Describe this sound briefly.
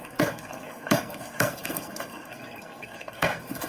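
A large kitchen knife chopping raw chicken on a wooden cutting board.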